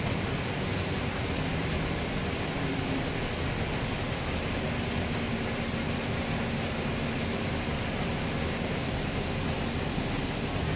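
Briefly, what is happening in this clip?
Double-decker bus under way, heard from the upper deck: a steady drone of engine and road noise with a faint low hum.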